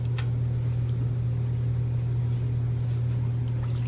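A steady low hum. Near the end, water begins trickling into a stainless steel saucepan as it is poured from a plastic beaker.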